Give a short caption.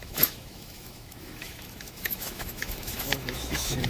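Footsteps on a tiled pavement, a scatter of sharp steps over a low steady rumble.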